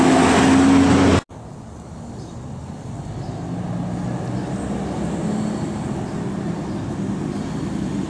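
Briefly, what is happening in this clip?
Autocar ACX garbage truck's diesel engine revving, with a rising hydraulic whine as the Curotto-Can arm lifts and dumps a cart. After a sudden cut the truck is farther off and grows louder as it comes closer.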